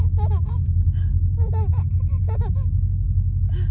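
Infant giggling and squealing in short gasping bursts, over the steady low rumble of a car interior.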